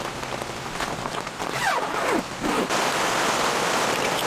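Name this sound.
rain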